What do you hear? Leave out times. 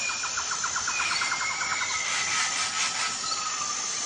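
Nature ambience: insects chirring steadily throughout.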